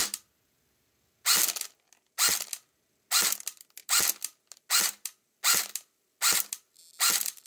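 Valken ASL+ airsoft electric rifle firing single shots on semi-automatic through a chronograph, about eleven shots a little under a second apart, each a short sharp snap. The readings show about 300 fps on 0.20 g BBs.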